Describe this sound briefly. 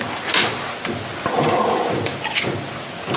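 Fresh rosemary being stripped off its woody stems by hand: soft, uneven rustling and rubbing.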